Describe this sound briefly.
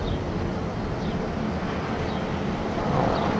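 Steady rushing road and engine noise of a car driving slowly through town, heard from inside the cabin.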